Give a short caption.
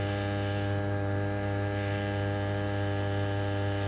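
A small boat motor pushing a fishing kayak runs at a steady, even speed, giving a loud low hum with a constant pitch.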